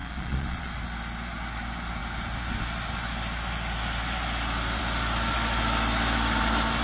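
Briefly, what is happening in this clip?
Massey Ferguson 375 tractor (Millat build) running steadily under load as it pulls a disc harrow through the soil.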